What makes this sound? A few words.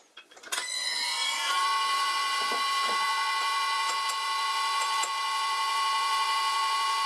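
lathe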